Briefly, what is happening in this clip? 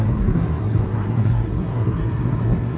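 Steady road and engine noise inside a moving car's cabin: an even low drone with a faint steady hum.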